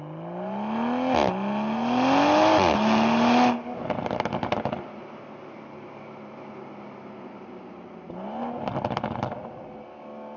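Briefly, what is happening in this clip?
The stock turbocharged B58 inline-six of a 2021 Toyota Supra 3.0 accelerating hard.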